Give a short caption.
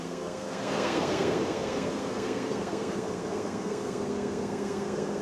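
Heavy diesel engines of a Mercedes-Benz tipper truck and a Volvo EC380E crawler excavator running steadily.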